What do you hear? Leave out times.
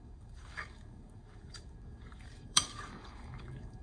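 A metal spoon stirring chunky guacamole in a cut-glass bowl: soft wet squishing of avocado and chopped vegetables, with a few sharp clinks of the spoon against the glass.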